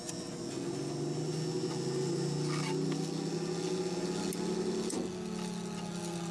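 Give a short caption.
Thunderbolt 1003 outdoor warning siren running, a steady mechanical hum with a low, even pitch.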